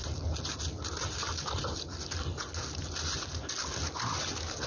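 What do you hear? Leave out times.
Two dogs play-wrestling on dry grass: scuffling, pattering paws and rustling, with a few short throaty vocal grunts from the dogs.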